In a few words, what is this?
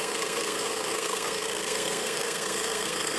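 model engine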